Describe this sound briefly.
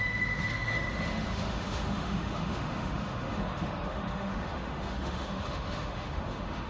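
Istanbul T1 line trams running along a city street: a continuous rail rumble mixed with street noise.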